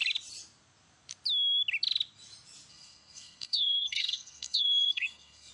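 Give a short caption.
Red-headed prenjak (cemplik) lure call.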